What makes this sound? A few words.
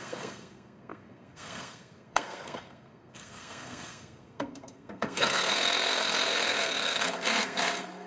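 cordless drill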